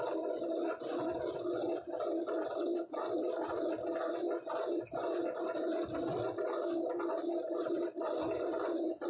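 A machine or motor running with a steady drone that dips briefly about once a second.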